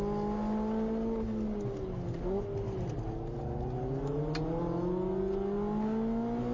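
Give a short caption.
Modified Mazda MX-5 ND 2.0-litre four-cylinder engine, with a custom 4-into-1 exhaust manifold and Cobalt muffler, running hard on track.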